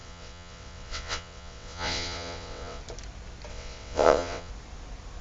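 Clear plastic blister packaging and figure parts handled by hand: two light clicks, a rustle about one and a half seconds in, then a louder short plastic clatter about three and a half seconds in.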